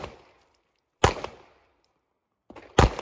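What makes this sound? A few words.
handgun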